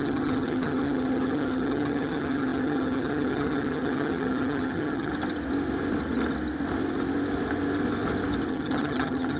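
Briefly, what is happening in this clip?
Off-road race vehicle's engine running hard at steady high revs.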